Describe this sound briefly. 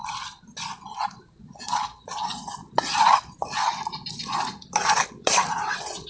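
A bamboo stick stirring oiled, boiled field-snail meat in a cooking pot.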